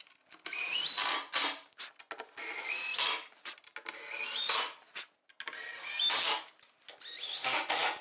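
Cordless drill driver driving screws into multiplex plywood in about five short bursts, the motor whine climbing in pitch with each pull of the trigger.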